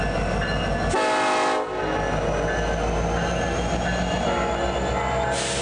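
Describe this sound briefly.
BNSF SD70ACe diesel-electric locomotive at the head of a coal train, going by close at hand and sounding its multi-tone horn in a long blast.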